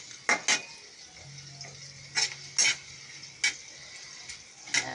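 Cooking utensil clinking against a pan while stirring hotdog pieces being sautéed: a handful of sharp, irregularly spaced taps.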